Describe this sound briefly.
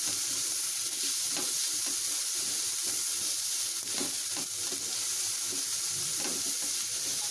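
Chopped onions sizzling as they fry in a pan, with a spatula stirring them and scraping the pan in irregular strokes.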